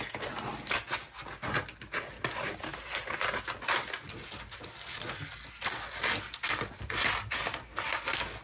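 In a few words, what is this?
scissors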